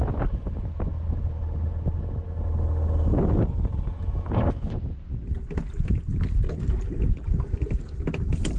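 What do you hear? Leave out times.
Boat running at sea with wind buffeting the microphone.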